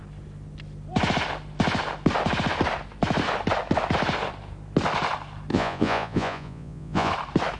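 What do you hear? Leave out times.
Blank small-arms fire from a field exercise: short bursts from a machine gun mixed with single rifle shots, coming in irregular clusters.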